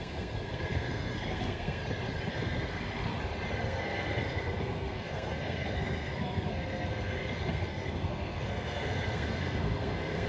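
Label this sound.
passenger train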